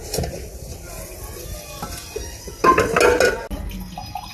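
Steel kitchen utensils clinking as a pot and plate are handled, with a loud clatter of metal on metal about two and a half seconds in.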